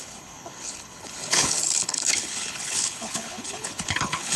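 Long-handled pruning loppers cutting through a sugar cane stalk near its base: a quick cluster of sharp snaps and cracks about two seconds in, with rustling cane leaves, and a few more clicks near the end.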